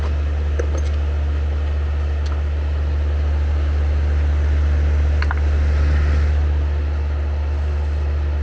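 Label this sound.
machine hum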